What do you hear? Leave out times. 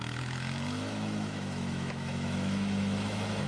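ATV engine revving as the quad spins and accelerates through snow, its pitch rising, holding.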